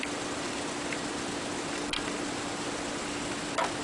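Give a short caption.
A handful of faint, sharp clicks and ticks, spaced unevenly, from fingers handling a metal sewing needle and nylon doll hair close to the microphone, over a faint steady low hum.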